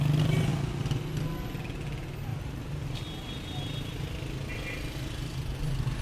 Tehran Province, Tehran, Tajrish Square, Iran - Tajrish square
Recorded with a zoom h6 recorder.
I was circling around the square.
شهرستان شمیرانات, استان تهران, ایران